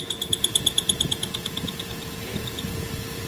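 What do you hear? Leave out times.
Metal lathe running as it turns a welded truck axle shaft.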